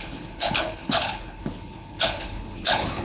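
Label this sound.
hammer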